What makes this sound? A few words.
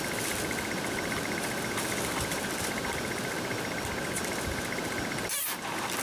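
plastic mesh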